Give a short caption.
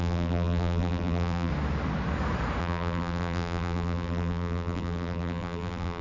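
Diesel engine of a rail vehicle running close by.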